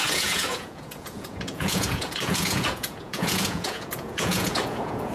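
Yamaha Jog CG50 moped's 50cc two-stroke engine being kick-started, about five kicks roughly a second apart, each one turning it over briefly without it catching. The engine will not fire, the sign of the moped's hard-starting fault.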